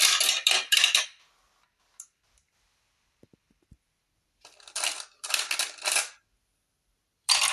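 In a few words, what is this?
marble run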